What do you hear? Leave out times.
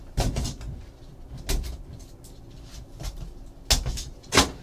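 Utility knife cutting through the tape seal of a small cardboard trading-card box, with scraping and a series of sharp knocks and taps as the box and knife are handled against the table.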